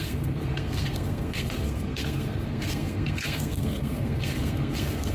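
A hand squishing and turning raw prawns coated in spice powder in a plastic bowl, making short, irregular squelches over a steady low hum.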